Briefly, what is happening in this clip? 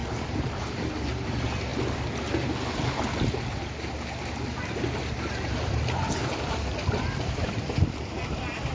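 Pool water splashing as a child swims and kicks.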